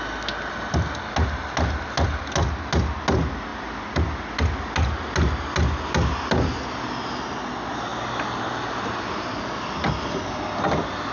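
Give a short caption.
Hammer driving nails into wooden boards.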